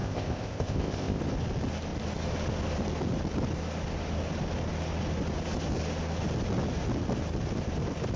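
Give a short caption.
Cummins diesel engine of a Western Star 4800FX truck running steadily under way, a low hum with wind rushing over the microphone at the open cab window.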